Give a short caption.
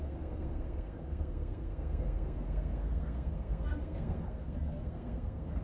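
Steady low rumble of a London double-decker bus in motion, heard from inside the passenger deck: engine drone and road noise without a break.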